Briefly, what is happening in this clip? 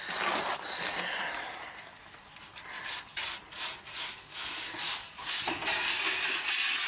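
A hand brush scrubbing the fins of an air-conditioner condenser coil, dry-brushing caked dirt off them.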